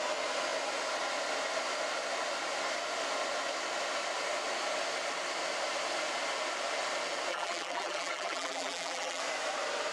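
Handheld hair dryer switched on right at the start, then running steadily: a loud rush of air with a faint motor whine as it blow-dries wet hair.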